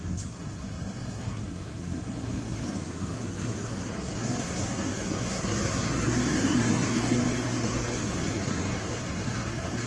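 A motor vehicle passing by, its engine and tyre rumble swelling to a peak about two-thirds of the way through and then fading.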